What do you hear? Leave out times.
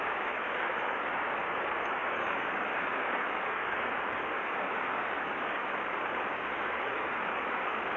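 Mountain stream flowing, a steady rush of water.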